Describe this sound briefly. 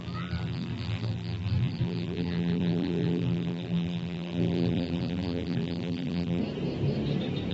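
Insects calling in rice-paddy countryside.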